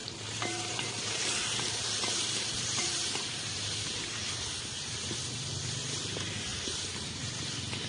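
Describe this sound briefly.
Onions and tomatoes sizzling in hot oil in a metal pot, stirred with a metal spoon.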